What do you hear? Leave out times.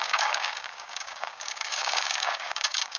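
Irregular small metal clicks and scrapes from hand-fitting a steel mounting bracket with a bolt and spring washer in a car's engine bay.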